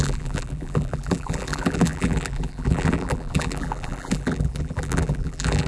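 A kayak paddle splashing and churning the water in repeated strokes, with scattered knocks and clatter from the paddle and the boat.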